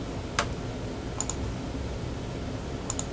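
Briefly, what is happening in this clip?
Computer mouse clicking a few times, several clicks coming in quick pairs, over a faint steady hiss.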